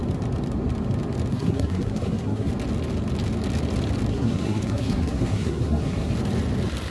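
Steady engine and road noise inside the cabin of a moving car.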